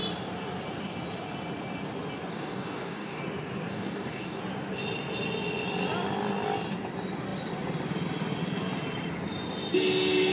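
Busy street traffic of motor scooters and auto-rickshaws running past. Near the end a vehicle horn beeps several times in short bursts.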